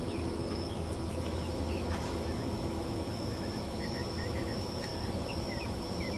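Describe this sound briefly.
Outdoor ambience: a steady high-pitched insect trill over a low rumble.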